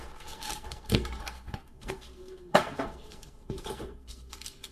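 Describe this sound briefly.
Plastic shrink wrap and foil trading-card pack wrappers crinkling and crackling as a card box is unwrapped and its packs handled.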